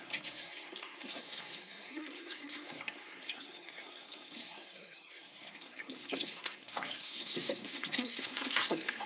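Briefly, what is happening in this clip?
Water splashing and sloshing in a reptile tank as a red-eared slider and a young American alligator move through it.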